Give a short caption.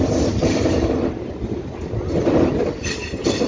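ICF passenger coaches running on the track, heard from an open coach door: a steady rumble and rattle of wheels on rail, with a thin high squeal from the wheels coming and going.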